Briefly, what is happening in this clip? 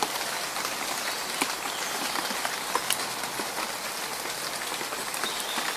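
Rain falling on mud.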